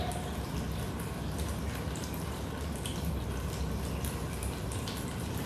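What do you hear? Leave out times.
Raindrops dripping into a basement: small, irregular drips over a steady low background noise.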